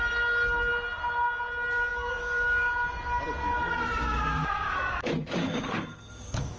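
Sound-design intro: a held, buzzy note made of several tones over a low rumble, sliding down in pitch like a power-down about three to five seconds in, then a few sharp glitchy hits.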